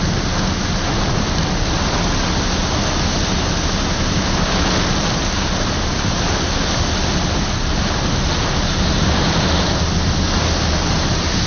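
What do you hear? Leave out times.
Hurricane wind and heavy rain: a loud, steady rush of noise.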